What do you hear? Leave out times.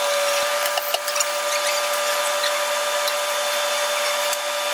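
Fetco coffee brewer dispensing brewed coffee in a steady stream into a glass decanter: a continuous hiss of pouring liquid with faint steady whines from the machine.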